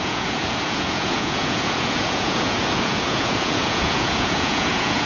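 Water pouring over a hydroelectric dam's spillway and splashing onto rocks below: a steady, even rush of falling water.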